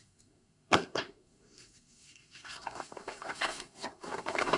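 A few sharp clicks, then a folded sheet of drawing paper rustling and crackling as it is picked up and handled, getting louder near the end.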